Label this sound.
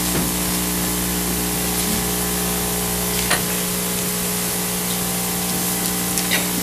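mains hum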